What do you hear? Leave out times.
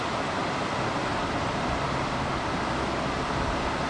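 A cascading mountain waterfall rushing steadily down rock ledges, an even, unbroken roar of falling water.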